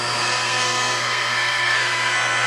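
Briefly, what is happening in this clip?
Jointer running with a steady motor whine while a pine board is pushed across the cutterhead, its face being planed flat for glue-up, with a rising and falling cutting hiss over the whine. The sound drops briefly a few times.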